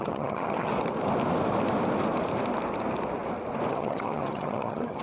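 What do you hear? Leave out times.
Steady, fairly loud outdoor field noise with indistinct distant voices and scattered light clicks.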